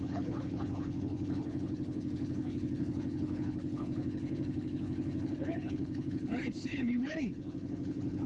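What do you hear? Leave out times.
A competition car audio system playing a loud, steady low bass tone that drones without a break through a timed dB drag run.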